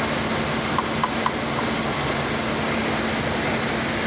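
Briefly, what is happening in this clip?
Compressor-driven borewell drilling rig running at full work: a loud, unchanging drone of engine and rushing air.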